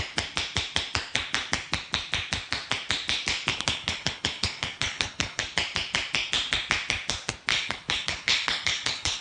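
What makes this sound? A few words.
head massage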